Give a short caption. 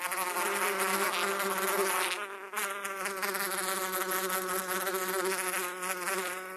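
Continuous bee-like buzzing: one steady low drone with many overtones whose upper tones waver slightly, dipping briefly a few times.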